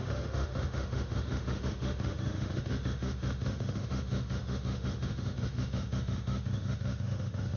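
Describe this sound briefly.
Rotary-engined Datsun running with a steady, rapid pulsing exhaust note.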